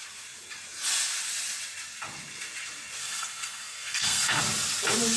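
Pieces of fish tail sizzling as they are laid into a hot frying pan, a steady hiss with sharp knocks of the pan and fish about four seconds in and again near the end.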